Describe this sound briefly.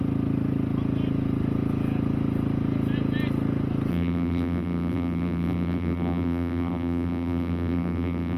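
Open-air ambience at a rugby field.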